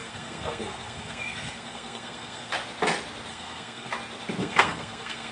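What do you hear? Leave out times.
Several short, sharp clicks and knocks from oscilloscope test leads and probe clips being handled at a car's engine bay, over a steady low hum.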